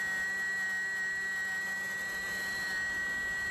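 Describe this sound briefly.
Brushless outrunner motor and propeller of a Bixler 1.1 foam RC plane in flight, a steady high-pitched whine recorded from on board.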